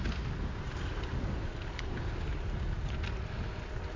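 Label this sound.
wind noise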